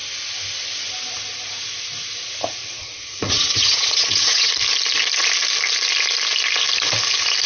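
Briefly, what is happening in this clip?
Sliced onions and garlic sizzling in hot oil in a stainless steel pot, stirred with a wooden spoon that knocks against the pot.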